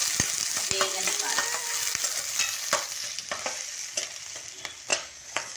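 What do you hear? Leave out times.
Sliced onion and green chillies sizzling in hot oil in a kadai while being stirred with a spatula.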